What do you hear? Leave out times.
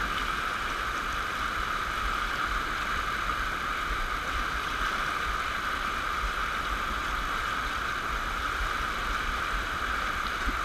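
Rushing whitewater of a river rapid around a canoe: a steady hiss with a low rumble underneath.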